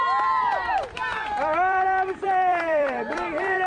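Several spectators yelling and cheering at once, high voices in long drawn-out calls that overlap, with a few sharp claps among them.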